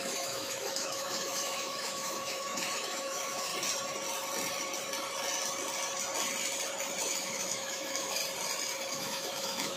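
An OTC industrial robot MIG-welding steel: the welding arc makes a steady hiss over a constant tone, without break.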